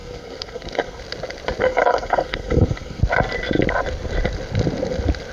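Underwater clicks and knocks picked up through a dive camera's housing while a speared fish is handled on the spear shaft, over a steady faint crackle. A cluster of louder knocks comes about one and a half seconds in, and more about two and a half to three and a half seconds in.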